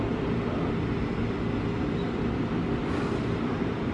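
Steady low hum of a JR 205 series electric multiple unit standing at the platform before departure, with a brief faint hiss about three seconds in.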